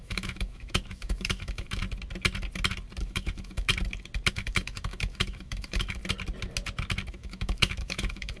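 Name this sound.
mechanical keyboard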